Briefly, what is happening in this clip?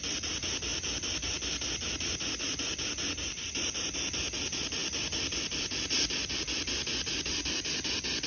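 Spirit box sweeping through radio stations: a steady rush of static, chopped into rapid, evenly spaced pulses.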